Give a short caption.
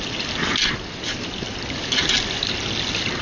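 Small waves lapping and splashing against a stony lakeshore, with a few sharp clicks and knocks scattered through.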